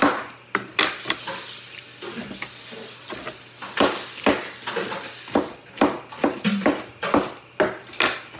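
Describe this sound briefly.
A knife chopping on a cutting board.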